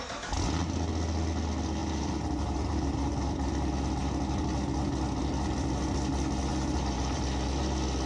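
A C7 Corvette's V8 is cranked and catches about half a second in. It then settles into a steady idle through its quad exhaust.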